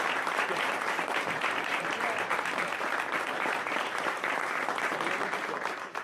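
A room full of people applauding, many hands clapping steadily; the applause fades away near the end and cuts off.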